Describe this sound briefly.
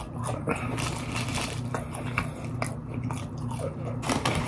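Chewing and crunching of crispy fried fast food, with scattered bites and crunches, a few louder than the rest, over a steady low hum.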